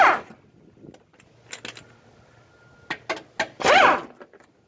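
Cordless power tool whirring in two short runs about four seconds apart, its pitch sweeping as it spins out 10 mm bolts, with small clicks and rattles between the runs.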